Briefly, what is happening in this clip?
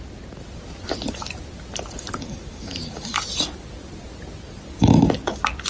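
A dog chewing and crunching something hard.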